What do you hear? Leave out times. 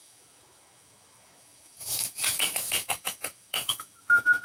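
Guinea pig wheeking.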